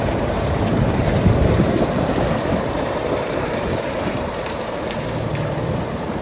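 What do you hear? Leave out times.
Wind buffeting the microphone over a low outdoor rumble.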